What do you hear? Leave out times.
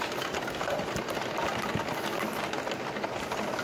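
Steady rain falling on a window, heard from inside the room: an even hiss dotted with many small separate drop ticks.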